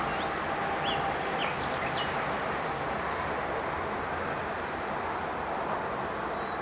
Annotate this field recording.
Nightingale voice audible through traffic noise reflects on scene composed of concrete buildings sorrounding sports field. Recorded from 9th floor. Recorder Olympus LS11.